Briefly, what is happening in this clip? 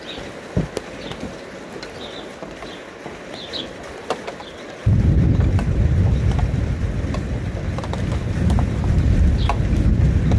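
Scattered raindrops tick and patter sparsely.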